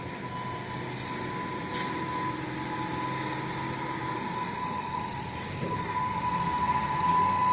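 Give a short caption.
Indian Railways electric locomotive's horn sounding one long held note as an express train approaches.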